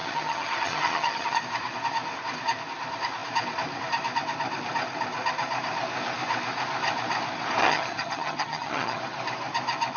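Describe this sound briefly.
Power drill spinning a hole saw through a metal plate about an eighth of an inch thick.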